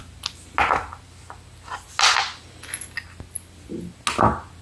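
Small clicks and metallic clinks of steel precision Torx bits being handled and swapped in a screwdriver handle, with three sharper clicks: about a second in, a little after two seconds, and near the end.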